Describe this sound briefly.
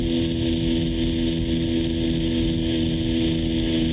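Small propeller plane's engine and propeller drone in flight, heard inside the cabin.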